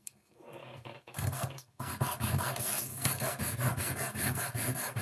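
A small styrene plastic part rubbed back and forth in quick strokes on a sanding pad, smoothing its freshly snapped end. The scraping starts about one and a half seconds in.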